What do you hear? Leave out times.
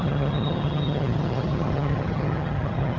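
Yamaha R15M motorcycle ridden through heavy city traffic: a steady rush of wind and engine noise, with vehicle horns honking now and then.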